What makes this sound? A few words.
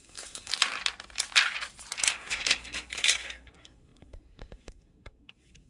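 plastic film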